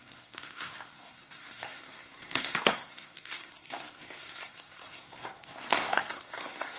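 Packaging being opened and crumpled by hand: irregular crinkling and crackling, loudest about a third of the way in and again near the end.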